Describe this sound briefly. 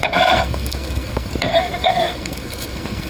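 Opinel folding knife slicing an onion on a wooden cutting board: a rapid run of sharp knocks of the blade on the board.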